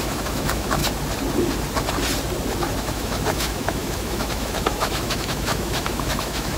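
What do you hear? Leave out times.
Pen writing by hand on notebook paper: soft, faint scratching strokes with small ticks as the letters are formed.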